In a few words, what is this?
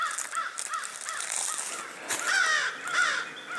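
footsteps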